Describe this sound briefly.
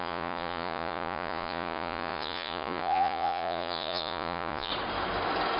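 Small birds chirping again and again.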